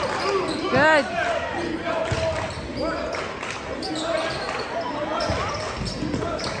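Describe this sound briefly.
A basketball game in a school gym: the ball dribbling on the hardwood court among players' and spectators' voices and shouts, echoing in the large hall.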